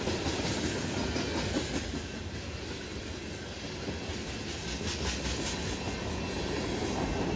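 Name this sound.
freight train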